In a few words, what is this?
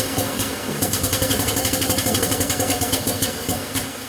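pneumatic pump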